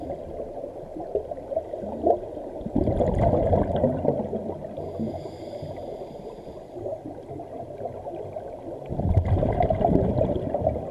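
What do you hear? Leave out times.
Scuba diver breathing through a regulator underwater.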